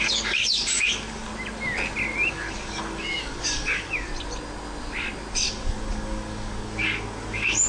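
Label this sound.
starling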